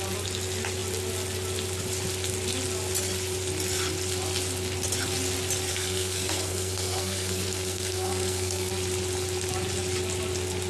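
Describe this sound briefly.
Sliced onions and green chillies sizzling in hot oil in a metal kadai, with a metal spatula scraping and clicking against the pan as they are stirred. A steady low hum runs underneath.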